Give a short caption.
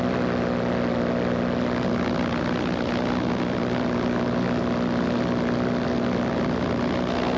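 Paramotor engine and propeller running steadily.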